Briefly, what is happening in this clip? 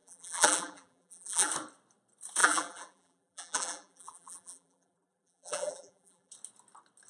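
A chef's knife chopping napa cabbage leaves and striking a plastic cutting board.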